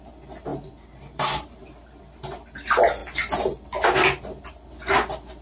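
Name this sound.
water splashing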